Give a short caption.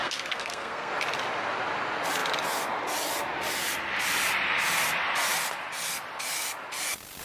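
Aerosol spray can of primer hissing as it sprays: one long continuous hiss.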